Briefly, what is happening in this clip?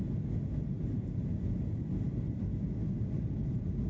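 Steady cabin noise of a Boeing 737-800 on its landing approach, heard from a window seat over the wing: a loud, even, low rumble of its CFM56-7B jet engines and the airflow past the fuselage.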